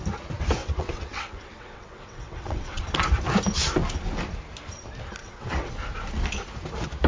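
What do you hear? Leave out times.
Siberian huskies chasing each other, with irregular thuds and knocks of paws and bodies on the floor and furniture and brief dog vocalizations scattered through.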